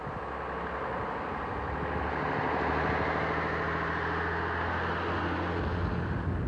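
AEC RT double-decker bus's diesel engine running as the bus drives up and passes close by. It grows louder to a peak two to three seconds in, holds, then eases off near the end.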